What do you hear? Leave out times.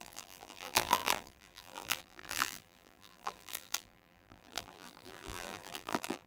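Cardboard packaging and a clear plastic blister tray being handled while a figure box is unpacked: scattered clicks and knocks.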